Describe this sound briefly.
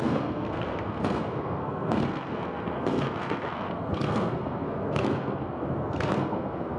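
Fireworks display.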